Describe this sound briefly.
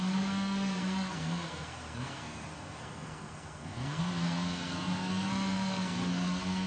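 Two-stroke chainsaw running at high revs, its pitch sagging a little under load as it cuts.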